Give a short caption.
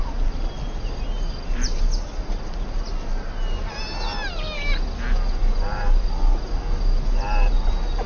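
Spotted hyena cubs giving short, high, arching squeals and whines several times while playing with an adult, with a few tiny high chirps and a steady faint high hiss behind.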